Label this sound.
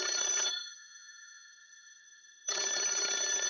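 telephone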